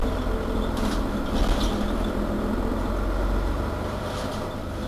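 Mercedes-Benz Citaro Facelift city bus engine idling steadily while the bus stands at a stop, heard from just behind the rear engine bay, with a deep low rumble and a faint thin whine above it.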